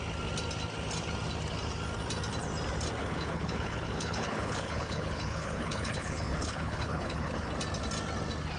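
Mini tractor's small motor running steadily with a mechanical gear rattle and scattered high clicks, cutting off abruptly near the end.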